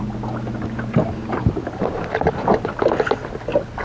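Irregular splashing and knocking as a caught bass is lowered over the side of an aluminum boat and released into the water, over a steady low hum that stops about one and a half seconds in.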